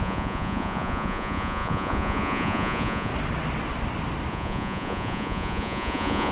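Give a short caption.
Road traffic noise.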